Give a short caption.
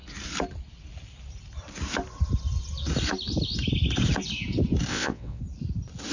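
Chopping.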